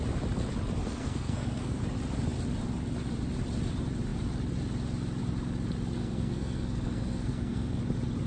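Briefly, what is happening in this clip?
A small boat's engine running steadily under way, with wind buffeting the microphone.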